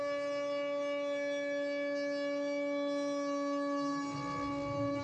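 CNC spindle running at a steady 18,000 rpm, a loud whine, with a bowl bit cutting end-grain larch. A rough low rumble of the cutting comes in about four seconds in, as the bit bites back into the wood.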